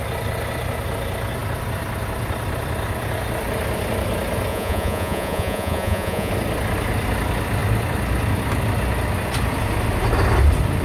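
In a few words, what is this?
truck engine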